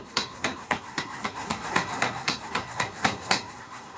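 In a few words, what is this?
power hammer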